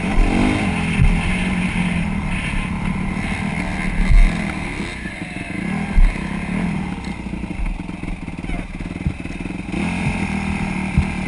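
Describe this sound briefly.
Dirt bike engine running close to the microphone, its revs rising and falling as it rides a dirt motocross track, with several sharp knocks along the way.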